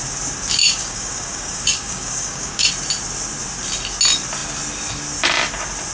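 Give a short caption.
Irregular light clicks and taps of M&M pretzel candies being picked off a ceramic plate and set down one by one on a tabletop, over a steady high hiss.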